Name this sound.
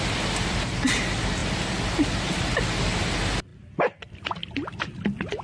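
water splashing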